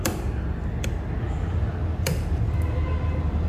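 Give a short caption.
Small sharp clicks and ticks of a precision screwdriver and tweezers on the inside of an opened iPhone 6S, as the screws of the battery connector's shield plate are taken out.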